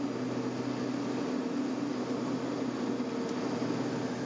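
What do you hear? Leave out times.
Propeller aircraft's engines droning steadily, the pitch and tone shifting a few times.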